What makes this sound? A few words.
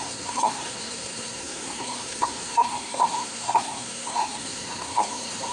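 frog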